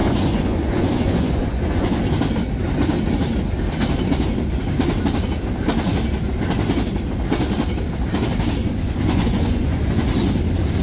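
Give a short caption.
Freight train rolling past close by, its tank cars, boxcars and hoppers making a steady low rumble. Over the rumble comes a regular clickety-clack of wheels crossing rail joints, repeating evenly.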